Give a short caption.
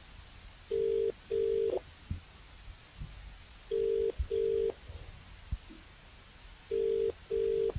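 Telephone ringing tone after dialing, in the British double-ring pattern.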